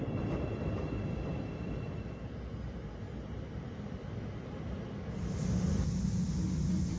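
Chicago 'L' rapid-transit train rumbling along as it pulls into a station. About five seconds in, a steady hiss and a heavier low hum join, and a chime tone starts right at the end.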